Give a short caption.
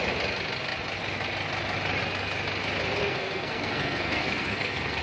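Four-wheel farm tractor's diesel engine idling steadily on a test run after a weld repair to its cracked lower engine block and crankcase.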